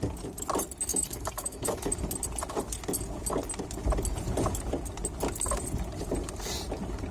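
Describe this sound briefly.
Irregular rattling, clinking and knocking inside an off-road vehicle's cab as it jolts over a rocky, rutted dirt trail, over a low rumble of engine and tyres.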